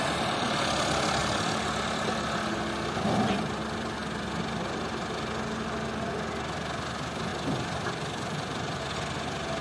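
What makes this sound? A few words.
tractor engine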